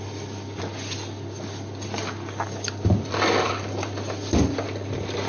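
Packets being handled and lifted out of a cardboard box: rustling of packaging and cardboard with a couple of soft thumps, over a steady low hum.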